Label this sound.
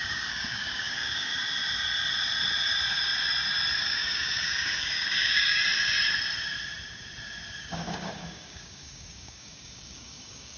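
extractor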